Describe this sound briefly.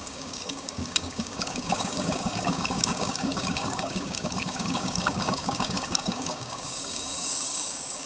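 Scuba diver breathing through a regulator, heard underwater: a short hiss on each inhale.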